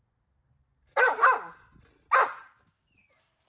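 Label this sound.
dog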